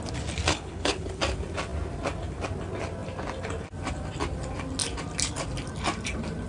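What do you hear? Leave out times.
Close-miked mouth sounds of someone eating a rice meal: wet chewing and smacking with many short clicks, and now and then a louder, sharper bite.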